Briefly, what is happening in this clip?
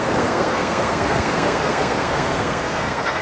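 Ocean surf washing onto a beach, a continuous noise of breaking waves with wind buffeting the microphone.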